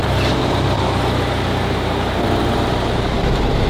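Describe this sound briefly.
Turbocharged Scion FR-S's flat-four engine running steadily with a low rumble.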